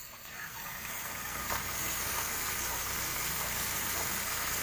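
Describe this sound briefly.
Kawasaki power sprayer's small petrol engine and pump running steadily, with water hissing from the spray.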